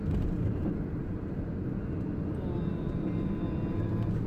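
Steady engine and road noise heard from inside the cab of a moving van at cruising speed.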